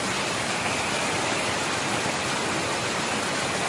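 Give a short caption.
Shallow water pouring over a tank's overflow weir and rushing across the spillway in white water, a steady unbroken rush.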